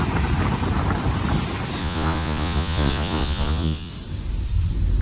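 Wind rushing over a microphone held out of a moving car's window, mixed with road noise from the car. About three and a half seconds in it gives way to the low rumble of the car heard from inside the cabin.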